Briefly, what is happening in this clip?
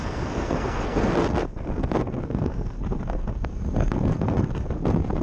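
Loud wind buffeting the camera microphone during a parachute canopy descent.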